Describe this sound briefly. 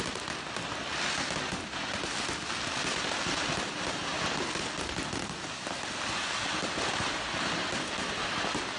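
Fireworks going off in a dense, continuous barrage of crackling and rapid bangs, with ground-level bursts and aerial shells together.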